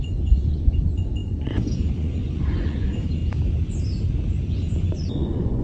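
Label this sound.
bell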